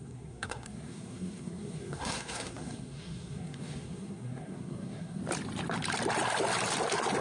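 Hands sloshing and splashing in a plastic tub of muddy water while scrubbing a toy, with a few light knocks at first and the splashing growing busier and louder from about five and a half seconds in.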